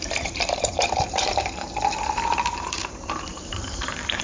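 Dark fizzy soft drink poured from a large plastic bottle into a glass mug: splashing and crackling fizz, with a tone that rises in pitch as the mug fills.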